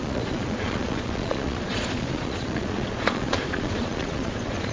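Young buck feeding close by: scattered soft clicks, crunches and rustles as it tears and chews leafy plants and steps through dry grass. A few sharper clicks come about two and three and a half seconds in.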